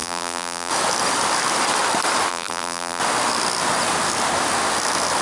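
Steady faint background hiss with a faint high chirring that comes and goes, and two small clicks about two and two and a half seconds in.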